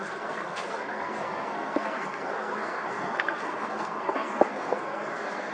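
Steady rush of flowing creek water, with a few faint ticks.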